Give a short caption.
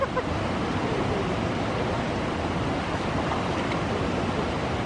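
Steady rushing of flowing water at a hot-spring pool.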